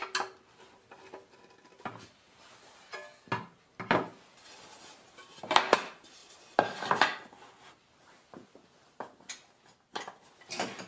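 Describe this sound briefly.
Metal router-table fence and its fence faces being handled and fitted together: irregular clinks, clacks and knocks of metal and wood parts, with short scraping slides between them.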